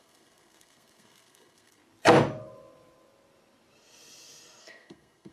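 Multi-wire soap cutter pulled down through a loaf of cold-process soap: one loud thunk about two seconds in as the wooden frame comes down, with a brief ringing after it. A soft rustle and a couple of light knocks follow near the end.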